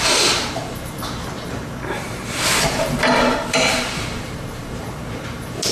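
Metal parts of an old golf cart engine being handled by hand: a few short scraping rustles and light clinks, with two sharp clicks about half a second apart near the middle.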